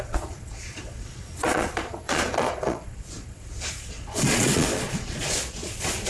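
Hard plastic CGC comic slabs clacking as they are set down and shifted on a table: a few sharp clacks about one and a half to two and a half seconds in, then softer scraping and handling noise.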